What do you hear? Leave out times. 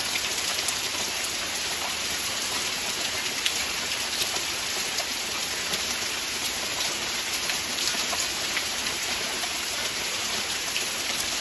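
Rain falling steadily: an even, dense hiss with many small drop impacts, unchanging throughout.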